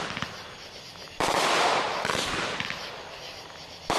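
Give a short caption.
Legend Fireworks 'Bad Ass' 500-gram consumer cake firing.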